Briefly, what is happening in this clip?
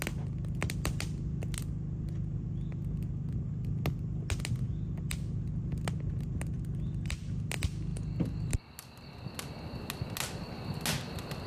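Wood campfire crackling, with sharp irregular pops.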